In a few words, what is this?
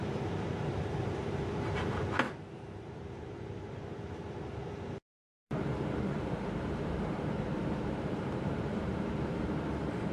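grinding machine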